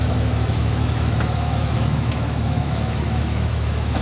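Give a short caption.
An engine running steadily at idle, a deep even hum, with street noise around it.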